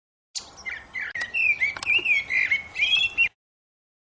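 Birds chirping over faint background noise: many short chirps that glide up and down. They start about half a second in and cut off suddenly near the end.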